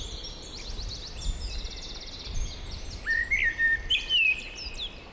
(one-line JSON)
{"title": "Dartington, Devon, UK - soundcamp2015dartington river blackbird one", "date": "2015-05-03 07:37:00", "latitude": "50.46", "longitude": "-3.68", "altitude": "7", "timezone": "Europe/London"}